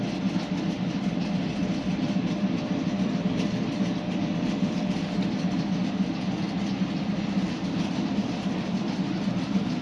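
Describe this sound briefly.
A steady low mechanical hum, like an engine or machine running, unchanging in pitch and level.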